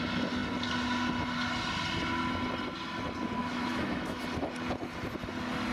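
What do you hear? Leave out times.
Claas Jaguar self-propelled forage harvester chopping grass under load and blowing it through its spout into a trailer: a steady, loud engine and machine drone with several steady high whining tones over it.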